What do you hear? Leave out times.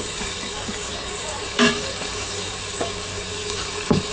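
Onion and diced turkey frying gently on lowered heat in an electric multicooker pot, a low steady sizzle.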